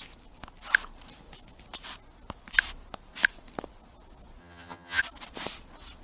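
About ten light, sharp clicks and taps at irregular intervals over quiet room tone.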